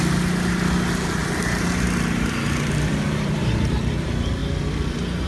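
Boat motor running with a steady low hum over a wash of water and wind noise; the hum drops in pitch about three seconds in.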